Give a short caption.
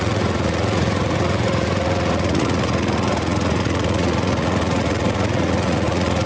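Small engine running steadily at one even speed with a fast putter, a tractor engine sound.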